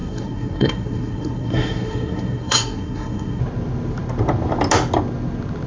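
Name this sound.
clicks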